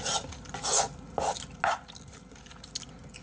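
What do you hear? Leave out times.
Wooden spatula scraping and scooping fried rice around a metal frying pan in irregular scrapes.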